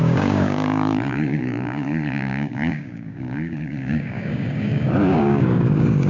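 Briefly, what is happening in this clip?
Motocross race bikes racing past on a dirt track, their engines repeatedly revving up and dropping back as the riders go through the jumps and turns.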